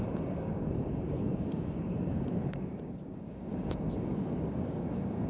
Ames, IA, USA - Sunday Evening on the Bridge
Sunday evening on the bridge by Brookside Park
28 September 2015